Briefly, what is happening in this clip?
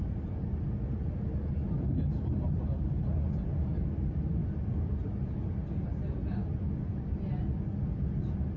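Steady low rumble of a moving electric train heard from inside the carriage.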